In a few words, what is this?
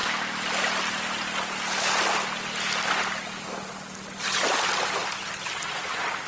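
ocean waves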